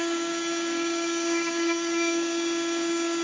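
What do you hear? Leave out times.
CNC router spindle running at a steady high-pitched whine with a hiss as its bit engraves a pattern into a sheet, the tone flickering slightly as the bit cuts.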